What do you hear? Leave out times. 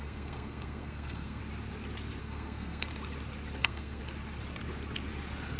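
A steady low rumble with scattered sharp clicks.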